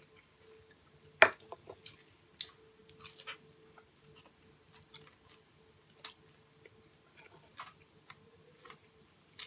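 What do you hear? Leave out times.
Close-up mouth sounds of a person chewing and crunching crumb-coated fried pork chop, with many small wet clicks.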